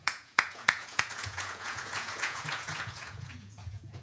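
Applause: four sharp hand claps close to the microphone, about three a second, then a round of clapping from the audience that thins out near the end.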